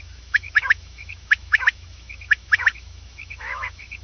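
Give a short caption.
Common quail calling over and over in short, quick notes that come in clusters.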